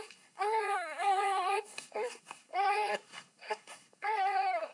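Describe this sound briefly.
Infant crying face down on a play mat.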